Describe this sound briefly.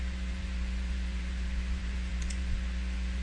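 A few computer mouse clicks over a steady electrical hum and hiss.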